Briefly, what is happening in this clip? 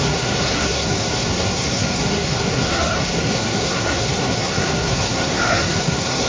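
Steady rush of water at a dam, with many short, arched waterfowl calls scattered through it.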